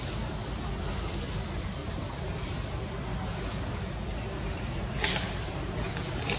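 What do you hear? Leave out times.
Steady high-pitched insect chorus from the surrounding forest, several even tones held without a break, over a low steady rumble.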